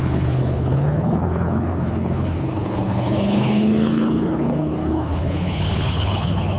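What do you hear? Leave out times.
A line of classic Chevrolet C10-type pickup trucks driving slowly past one after another, their engines running and revving, the pitch rising and falling as each truck goes by.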